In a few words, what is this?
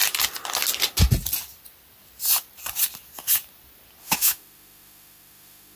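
booster pack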